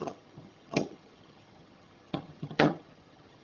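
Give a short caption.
Pinking shears snipping through lace.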